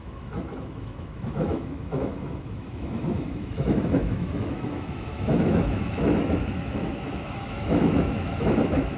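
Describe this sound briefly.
Double-deck electric suburban train running past along the platform.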